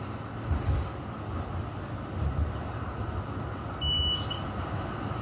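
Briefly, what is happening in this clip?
B2-class tram running along its track, heard from inside the passenger saloon.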